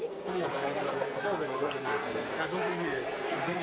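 Babble of many students chattering at once in a large lecture theatre, overlapping voices with no one speaker standing out.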